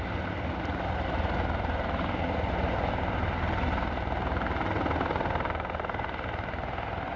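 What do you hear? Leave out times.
Airbus EC130B4 helicopter running on the ground with its main rotor turning, a steady turbine and rotor sound from its Arriel 2B1 turboshaft and Fenestron tail fan.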